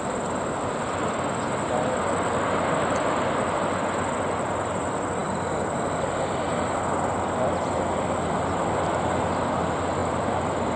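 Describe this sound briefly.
Steady outdoor ambience: an even hiss with a continuous high, fine-textured buzz over it.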